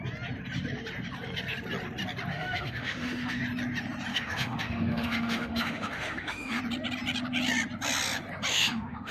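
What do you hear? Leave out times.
A flock of gulls calling at once, many overlapping short cries.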